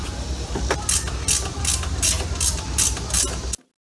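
Ratcheting box-end wrench clicking in a steady rhythm of about three clicks a second as it backs out an oil pan bolt. The sound cuts off abruptly near the end.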